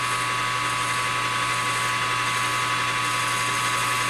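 Metal lathe running steadily, a constant hum and whine from its drive, while a hand-held deburring tool scrapes the edge of a freshly bored metal spacer spinning in the chuck.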